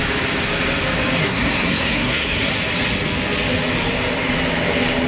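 ATR twin-turboprop airliner taxiing, both engines running and propellers turning with a steady drone. A low propeller hum grows stronger near the end as the aircraft turns.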